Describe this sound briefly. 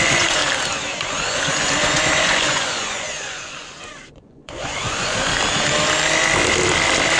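Electric hand mixer running with its beaters churning sifted flour into a wet cake batter in a china bowl, its pitch swinging up and down as it works through the batter.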